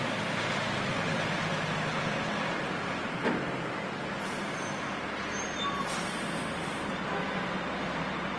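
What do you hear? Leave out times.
Semi-truck diesel engines running as tractor-trailers loaded with boats move slowly past.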